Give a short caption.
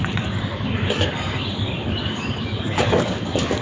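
A flock of house crows feeding: wing flaps, scuffling and many short taps and clicks, with a few short bird chirps and calls now and then.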